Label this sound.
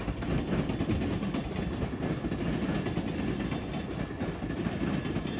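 train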